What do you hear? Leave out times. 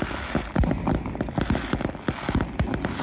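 Fireworks display.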